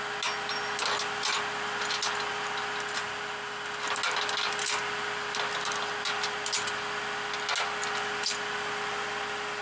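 Irregular metallic clicks and clinks, in small clusters, from tie-down hardware on a flatbed tow truck being handled while the car is secured, over a steady hum.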